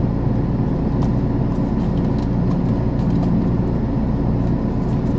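Steady low hum of a car cabin with the engine or a fan running, and faint light rustles of a paper leaflet being handled.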